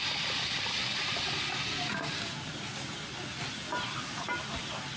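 Pieces of pork frying in hot oil in a pot, with a steady sizzle that fades about two seconds in. A sharp double knock comes just before the fade, and two single knocks follow near the end.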